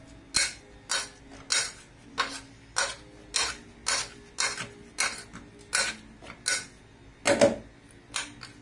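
Metal potato masher knocking and scraping against the bottom of a pressure cooker as cooked rice and chicken are mashed, a sharp clink about every two-thirds of a second.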